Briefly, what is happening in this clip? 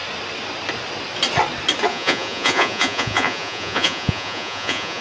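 A spatula stirring and pressing noodles in a metal wok, making irregular taps and clinks against the pan in quick clusters.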